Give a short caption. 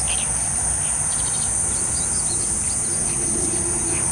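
Steady high-pitched insect chorus over a low background rumble, with short chirps now and then.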